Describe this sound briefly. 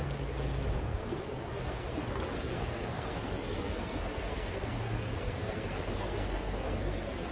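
Steady rush of river water flowing over a shallow stony bed, with a low rumble underneath.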